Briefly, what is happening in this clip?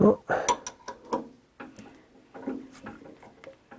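Irregular light clicks and metallic knocks from a mill spindle being turned by hand, with the belt slack, to start a tap into a hole while the quill is fed down by a quill wheel.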